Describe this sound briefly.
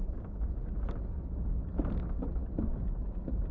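Vehicle driving slowly over a rough dirt track, heard from inside the cab.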